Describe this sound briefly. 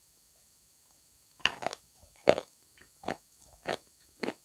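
Close-up crunching and chewing of a piece of eating chalk: scattered crisp bites and crunches, faint overall.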